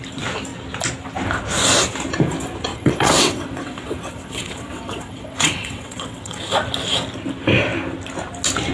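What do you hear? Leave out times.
Close-miked eating: two people chewing and biting soft spicy pasta and steamed paneer momos, with wet mouth smacks and irregular clicks.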